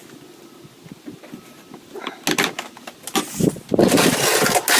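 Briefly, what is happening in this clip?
A white vinyl fence gate being pushed open with the phone pressed against it.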